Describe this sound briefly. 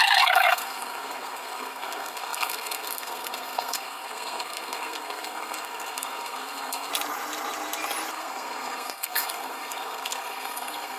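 Handling noises of a laptop being reassembled: small clicks and taps of parts and connectors over low room tone.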